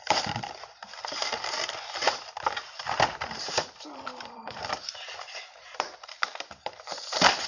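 Clear plastic toy packaging crinkling and tearing as it is pulled open by hand: a run of sharp crackles and rips, with the loudest rip near the end.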